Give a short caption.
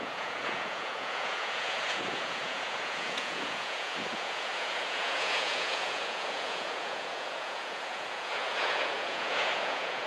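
Surf breaking on a sandy beach, a steady rush of noise that swells a few times, with strong wind buffeting the microphone.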